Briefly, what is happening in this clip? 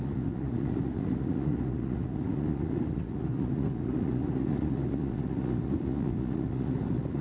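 Steady low rumble of a Boeing 757-200's jet engines and airframe, heard from inside the passenger cabin as the aircraft accelerates for takeoff.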